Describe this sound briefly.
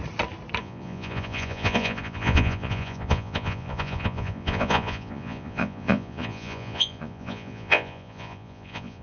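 A braided radiator hose and its metal fitting being handled and worked into place on an engine: irregular clicks, rubbing and light metal knocks.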